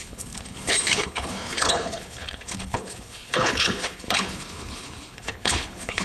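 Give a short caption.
A flat-bladed tool prying and scraping at a front strut's rubber bump stop and the steel parts around it, working it loose along the shaft: irregular metal clicks and scrapes.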